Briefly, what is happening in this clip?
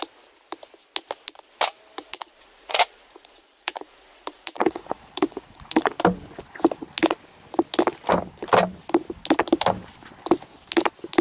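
Rapid sharp clicks and knocks in two busy spells, with scattered single ones between.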